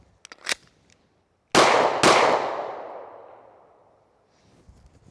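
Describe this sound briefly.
Sig Sauer P320 XCompact 9mm pistol firing about eight strings of shots, mostly quick pairs, each shot with a long fading echo.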